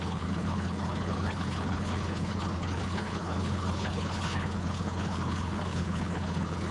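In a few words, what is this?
tractor engine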